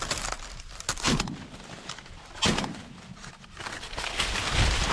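Two shots from a Franchi Affinity One semi-automatic shotgun, about a second and a half apart, each with a short echo. Near the end comes a building rustle, as of dry corn leaves.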